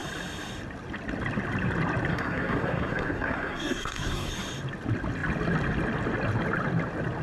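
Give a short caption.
Scuba diver breathing through a regulator, heard underwater: a hissing draw on each inhale.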